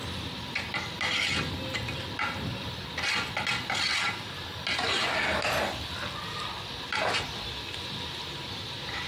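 Metal spoon scraping and clinking against an aluminium pot as boiled rice is stirred into hot jaggery syrup, in irregular strokes over a low steady hiss.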